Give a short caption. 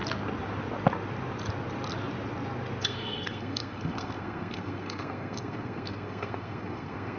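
A person chewing a mouthful of rice and curry close to the microphone, with wet mouth sounds and scattered sharp clicks.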